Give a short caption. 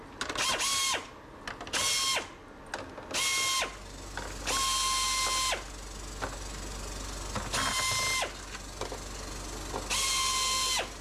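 Small electric screwdriver whirring in repeated short bursts, each whine dropping in pitch as the motor stops, as screws are run in or out one after another.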